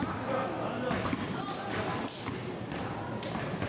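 Basketball gym ambience: balls bouncing on the court in repeated sharp thuds, short high sneaker squeaks, and indistinct voices in the hall.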